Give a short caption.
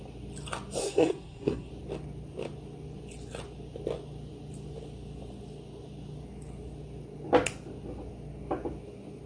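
Close-miked mouth sounds of a person chewing food: irregular sharp clicks and wet smacks, a few at a time, with pauses between, over a steady low hum.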